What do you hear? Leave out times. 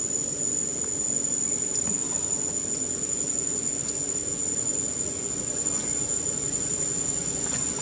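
Insects droning with one unbroken high-pitched tone.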